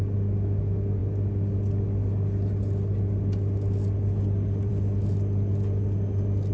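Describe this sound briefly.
Steady low hum inside an E3 series shinkansen carriage.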